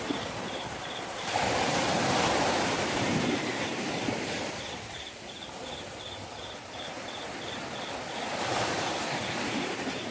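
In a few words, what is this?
sea waves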